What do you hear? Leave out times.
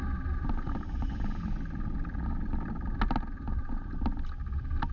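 Steady low rumble of riding along a paved city street.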